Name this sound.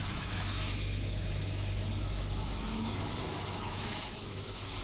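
truck horn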